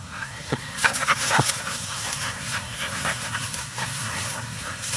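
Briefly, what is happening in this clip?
Dogs playing rough.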